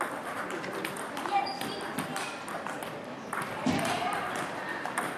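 Table tennis balls clicking irregularly off paddles and table tops, from more than one rally at once, with children's voices murmuring underneath.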